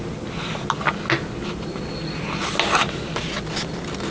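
Paper sticker sheets being handled and shuffled by hand: a few sharp clicks and taps about a second in, the loudest near the middle of them, then a soft paper rustle about three seconds in.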